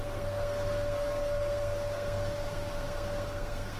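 A hand-held five-metal singing bowl ringing with one clear, steady high tone that thins out near the end, over a low steady hum.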